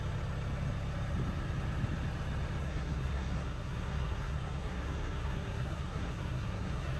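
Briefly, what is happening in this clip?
1979 Land Rover 109 Series III Santana's engine idling steadily after its cold start.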